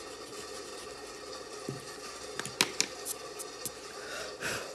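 Steady room hum with a few small sharp clicks and taps between about one and a half and four and a half seconds in, from drawing tools being handled: a stick eraser set down and a mechanical pencil taken up.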